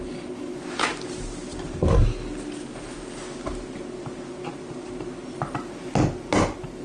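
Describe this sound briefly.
Hammering on wood: a few single knocks.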